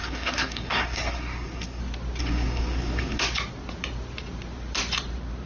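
Several short, sharp clicks, some in pairs, over faint paper handling, as loose planner insert pages are handled and trimmed with scissors.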